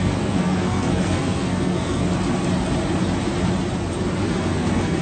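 Steady low mechanical hum over a rushing noise, the constant background drone of machinery running in a food-stall kitchen.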